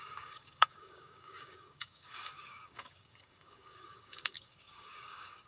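Footsteps on a dirt forest path strewn with dry leaves and twigs: faint crunching with a few sharp clicks, the loudest about half a second in and a quick pair about four seconds in.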